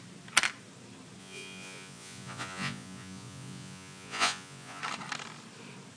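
Light clicks and taps of small steel fishing hooks being handled and set down on a table: a sharp click about half a second in, then a few softer ones.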